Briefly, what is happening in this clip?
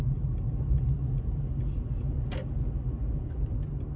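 Car driving at town speed, heard from inside the cabin.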